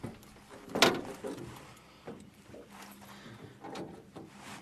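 Knocks and thumps on a jon boat's deck around a netted blue catfish: one loud, sharp thump about a second in, then several lighter knocks.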